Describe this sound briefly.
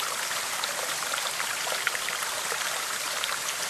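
Small stream babbling over rocks: a steady rush of flowing water, with many small splashes and trickles.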